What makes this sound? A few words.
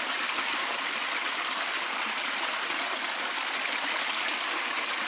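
stream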